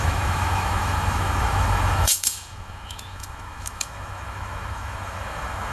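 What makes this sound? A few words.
air rifle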